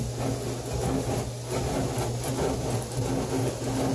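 Carriage of an Atlas TH42 metal lathe being cranked along the bed by its apron handwheel: faint, irregular scraping and clicking from the old, uncleaned slides and rack gearing.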